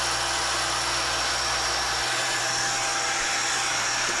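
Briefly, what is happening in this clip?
Pantograph milling machine's spindle running steadily with a 1/8 inch four-flute carbide end mill cutting the inner pocket of a thin metal chapter ring, a constant whine with a low motor hum.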